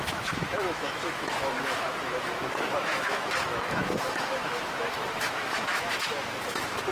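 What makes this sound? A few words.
tennis ball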